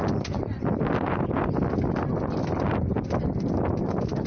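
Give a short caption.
Miniature railway train pulling away and running along the track.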